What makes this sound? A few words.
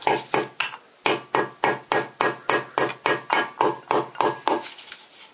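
hammer tapping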